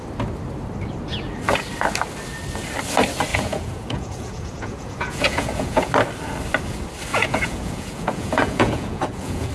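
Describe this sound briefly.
Empty bottles and cans clinking and knocking against each other as they are handled, in irregular clatters.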